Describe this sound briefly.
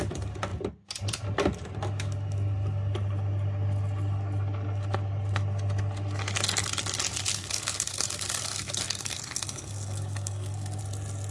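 Paper shredder (model 67Cs) motor running as it cuts through thin plastic film and an LCD panel from an old DVD player.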